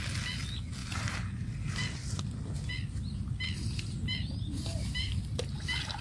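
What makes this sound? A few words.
water splashing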